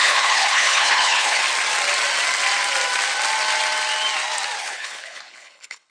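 Audience applauding, with scattered voices calling out over it, fading out to silence about five and a half seconds in.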